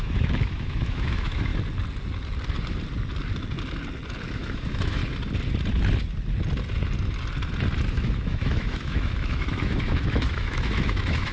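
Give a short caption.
Wind rushing and buffeting over the microphone as a mountain bike rides a downhill trail at speed, with the tyres and bike rattling over the dirt and a few sharp knocks spread through.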